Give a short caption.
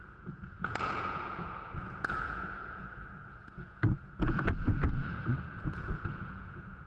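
Squash rally: sharp cracks of the ball off rackets and the court walls, each ringing in the enclosed court, with running footfalls on the wooden floor.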